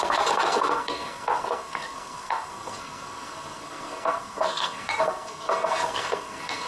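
Metal spoon stirring a thick melted marshmallow and butter mixture in a ceramic bowl, scraping and clinking irregularly against the bowl's sides and bottom. The clinks ease off for a moment midway, then pick up again.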